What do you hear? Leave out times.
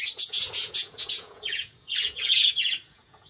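A flock of budgerigars and cockatiels chattering and calling together.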